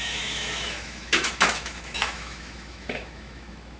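Electric rotor motors of an Auldey SkyRover Navigator toy RC helicopter whining as the rotors spin, stopping after about a second. Then come a few light knocks and clicks, and the whine starts again near the end. This is a defective unit whose tail rotor does not turn, so it will not fly properly.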